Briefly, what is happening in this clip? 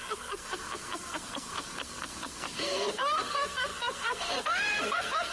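Cackling laughter.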